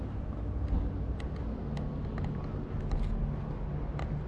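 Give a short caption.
Steady low rumble of wind on the microphone.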